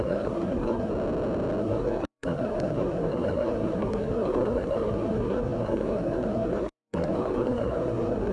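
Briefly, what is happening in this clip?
Loud steady rushing noise, heavy in the low and middle range and thin above it, with no beat or pitch.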